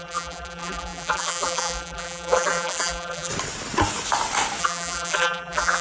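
Hard ice being bitten and chewed close to the microphone: a run of sharp, uneven crunches and cracks that begins about a second in.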